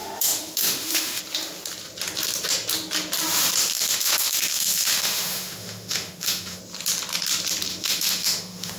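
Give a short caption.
Thin plastic packet crinkling and rustling in the hand as tutti frutti (candied fruit pieces) is shaken out of it, with irregular small clicks and crackles.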